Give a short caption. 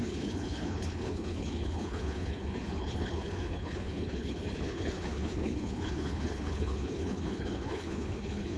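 Union Pacific mixed freight train's tank cars and covered hopper cars rolling past: a steady, loud rumble of steel wheels on rail, with an occasional click of wheels over the rail joints.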